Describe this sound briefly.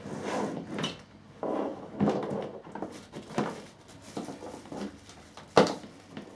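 Irregular handling noises in a small room: scattered clicks and knocks with rustling between them, a few sharper knocks standing out, as things are fiddled with by hand.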